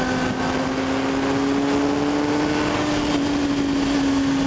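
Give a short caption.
A 2006 Kawasaki ZX-10R's inline-four engine, breathing through a Two Brothers Racing M-2 VALE exhaust with the catalytic converter deleted, running at road speed over steady wind rush.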